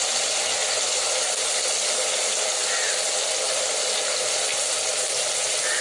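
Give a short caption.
Sliced onions sizzling steadily in hot ghee in an aluminium karahi, being fried until brown.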